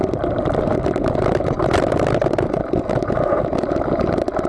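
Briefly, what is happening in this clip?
Wind rushing over the microphone during a fast mountain-bike descent, with rattles and knocks from the bike over bumps in the dirt trail.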